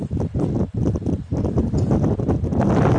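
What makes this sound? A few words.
microphone noise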